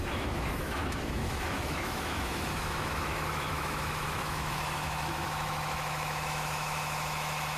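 Ship's diesel generator running steadily, a loud even machine drone; about two and a half seconds in, a steady low hum and a higher buzzing come through more plainly as the door of its soundproof enclosure is opened.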